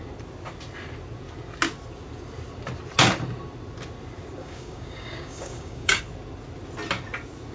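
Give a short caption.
Handling noise on a workbench: a few separate knocks and clicks as small objects are picked up and set down.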